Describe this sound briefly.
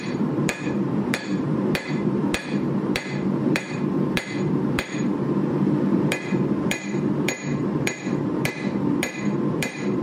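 Hand hammer forging a hot 1095 steel knife blade on an anvil.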